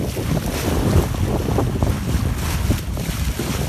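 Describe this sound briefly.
Wind buffeting the microphone in uneven gusts over the rush and slap of choppy water along a moving sailboat's hull.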